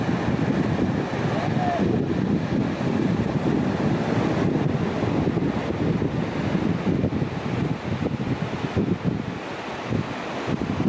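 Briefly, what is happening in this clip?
Surf washing onto a wide sandy beach, a steady roar of breaking waves mixed with wind on the microphone.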